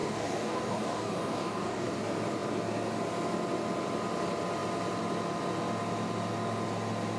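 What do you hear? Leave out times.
Ultralight aircraft's engine and propeller running steadily at climb power just after takeoff, heard from inside the cockpit as a constant drone with a steady hum.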